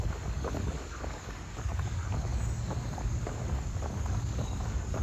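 Woodland ambience: irregular soft crackling of footsteps through dry leaf litter, over a low rumble, with a few faint short high chirps of insects.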